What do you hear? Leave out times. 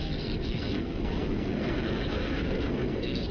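Airflow buffeting the microphone of a camera carried in flight under a tandem paraglider: a loud, steady rumble of wind noise.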